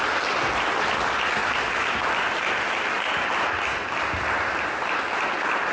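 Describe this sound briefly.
Audience applauding.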